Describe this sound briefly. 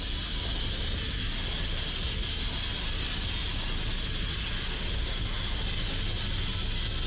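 City street ambience.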